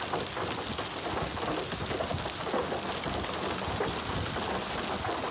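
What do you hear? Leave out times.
Heavy rain pouring down steadily, loud, with a dense patter of drops landing close to the microphone.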